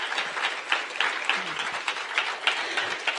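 Audience applauding: many people clapping in a dense, steady stream of claps.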